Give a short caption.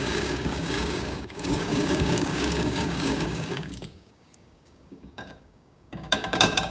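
Hand-cranked Alexanderwerk rotary drum grater grating almonds.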